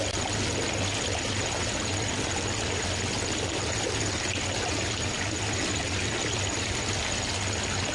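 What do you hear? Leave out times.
Koi pond's circulating water trickling steadily, with a low steady hum underneath.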